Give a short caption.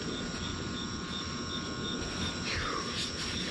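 Night chorus of crickets chirping steadily.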